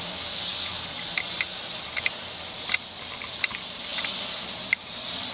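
Electric drive motors of a Karman XO-202 stand-up power wheelchair running as the chair turns a full circle in place: a steady hiss over a faint low hum, with scattered light ticks.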